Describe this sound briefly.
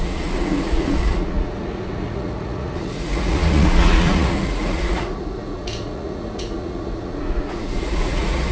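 Industrial sewing machine stitching in three short runs.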